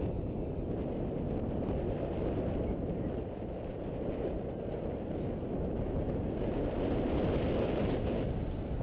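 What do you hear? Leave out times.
Wind buffeting the microphone of a camera carried on a moving bicycle: a steady, loud low rumble with small rises and falls.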